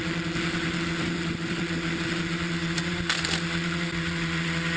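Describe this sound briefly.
Tricopter's electric motors and propellers running, heard close from the onboard camera: a steady buzzing hum that wavers slightly in pitch as the throttle changes.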